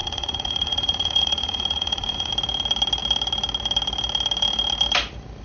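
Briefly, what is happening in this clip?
Homemade magnetic stirrer's small motor running steadily with a high, even whine.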